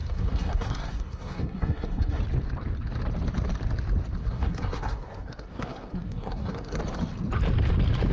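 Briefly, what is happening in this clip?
Wind buffeting the microphone of a camera on a downhill mountain bike, mixed with the tyres, fork and frame rattling over a rough dirt trail at speed.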